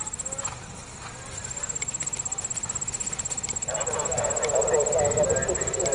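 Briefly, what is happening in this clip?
A horse's hoofbeats as it canters a show-jumping course on dirt arena footing, a run of soft, irregular thuds.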